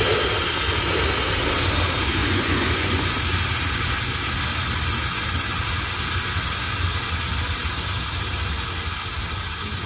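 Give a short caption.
Instant Pot electric pressure cooker venting steam through its release valve in a quick pressure release: a steady hiss that slowly fades as the pressure drops.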